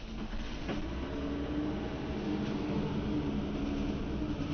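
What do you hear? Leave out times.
Mercedes-Benz Citaro city bus's engine idling at a stop: a steady hum that rises in pitch a few times and drops back.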